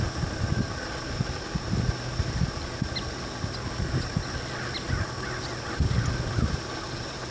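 Horse walking on soft arena dirt: soft, low hoof thuds over a low rumble, with a few short, high bird chirps scattered through and a brief burst of chirping about halfway.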